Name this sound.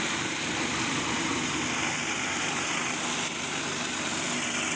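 flour mill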